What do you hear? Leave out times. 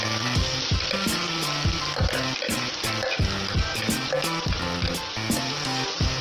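Chopped chillies and aromatics hitting hot cooking oil in a wok.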